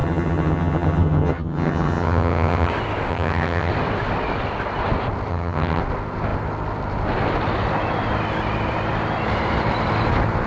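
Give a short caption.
Motorcycle engine running at a steady cruising speed, with wind and road noise rushing over the camera microphone.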